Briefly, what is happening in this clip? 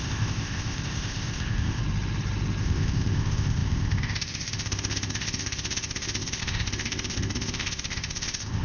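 Belt-driven piston air compressor and its electric motor running with a steady low hum.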